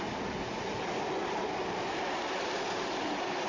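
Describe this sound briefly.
NSWGR 36 class steam locomotive 3642 and its train of heritage passenger carriages passing close by, a loud, steady rush of wheel and rail noise as the carriages roll past.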